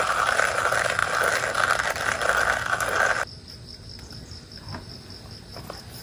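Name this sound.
hiss, crickets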